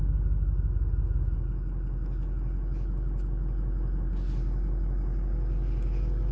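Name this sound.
diesel engine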